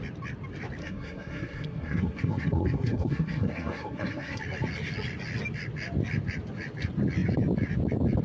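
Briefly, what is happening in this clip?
Ducks and chickens feeding together: fast clicking of bills pecking and dabbling in the food.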